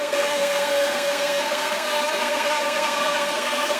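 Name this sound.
bandsaw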